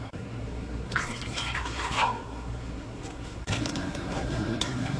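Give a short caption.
Water poured into a stainless steel pot in two short splashing pours, about a cup and a half in all.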